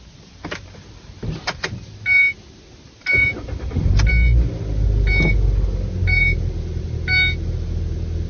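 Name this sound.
van engine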